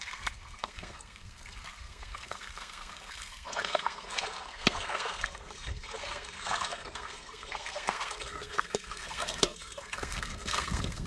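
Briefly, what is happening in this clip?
Spring water running from a pipe and splashing into a shallow pool, with hands rinsing cut potatoes in a plastic basket under the stream.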